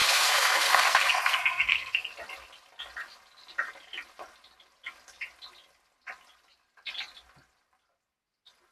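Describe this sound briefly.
Sliced onions dropped into hot oil in a steel pot.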